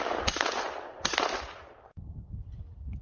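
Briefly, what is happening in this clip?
Shotgun shots at a clay target stand.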